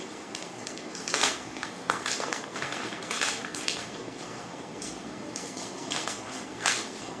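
Crinkly sausage packet being handled and crumpled, crackling and rustling in irregular bursts, loudest about one and a half seconds in and again near the end.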